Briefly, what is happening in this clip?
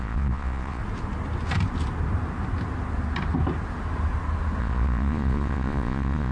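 Handling sounds as the fuel pump access cover is pulled off the floor pan: a few light clicks and taps over a steady low rumble.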